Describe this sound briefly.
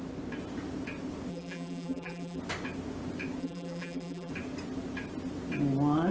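Dried minced garlic being shaken from a bottle into a plastic measuring spoon.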